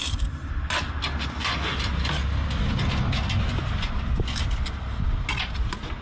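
Steel brick trowel scraping and tapping on mortar and brick while a thin mortar bed is spread to seat a lintel: a run of scrapes and sharp clicks of the blade, over a steady low rumble.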